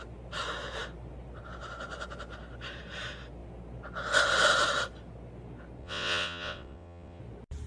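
A woman's breathy puffs and gasps: about five separate rushes of breath, the loudest about halfway through.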